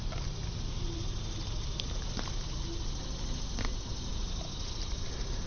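Pine needles being pulled by hand from a Bosnian pine bonsai, giving scattered small snaps and rustles of needles over a steady low rumble.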